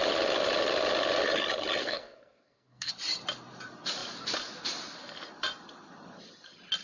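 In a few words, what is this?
block machine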